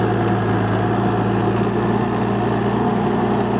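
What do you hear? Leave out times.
Case backhoe loader's diesel engine running steadily while it digs and swings a bucket of gravel.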